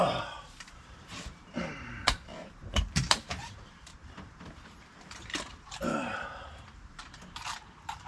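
A man grunting and sighing, four falling breaths out, winded from fighting a large catfish. Sharp clicks and knocks of handled gear fall between the breaths.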